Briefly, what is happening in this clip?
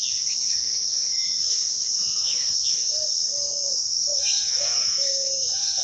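Steady high-pitched drone of insects, with birds chirping and calling over it throughout.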